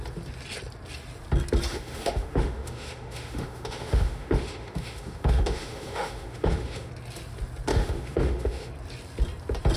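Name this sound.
kneading leaves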